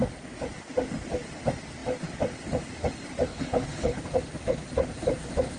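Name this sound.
steam locomotive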